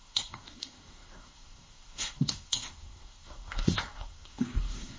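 Scattered computer mouse and keyboard clicks at an irregular pace, a dozen or so sharp single clicks, made while a value in the 3D software is being edited.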